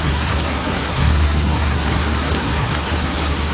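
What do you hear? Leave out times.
Beef tendon and garlic chives sizzling and bubbling in a sauce in a frying pan, with a low hum underneath.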